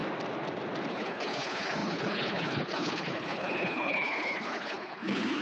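Battle gunfire: a dense, continuous crackle of many shots and blasts, with a brief falling whistle about three and a half seconds in.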